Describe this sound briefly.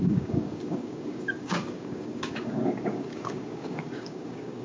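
Small dogs play-fighting: scattered scuffles.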